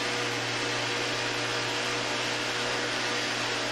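Small engine of a vibrating concrete screed running steadily, a constant hum under an even hiss.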